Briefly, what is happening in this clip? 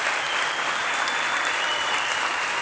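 Theatre audience applauding, the clapping slowly dying down.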